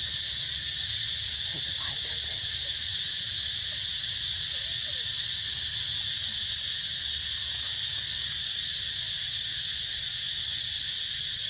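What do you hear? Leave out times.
Steady, high-pitched chorus of insects buzzing without a break, over a low steady rumble.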